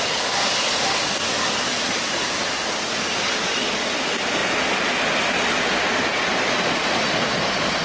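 A train rolling past close by: a steady, loud rush of wheel and rail noise from the moving cars.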